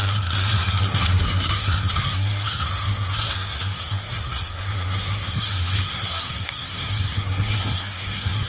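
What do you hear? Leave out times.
Jet ski engine running at speed with a steady low drone, water rushing and spraying past the hull.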